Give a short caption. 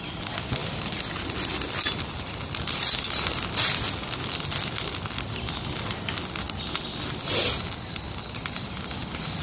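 Small stainless wood gas stove burning a load of split wood kindling, freshly lit from the top: a soft fire noise with scattered sharp snaps and pops.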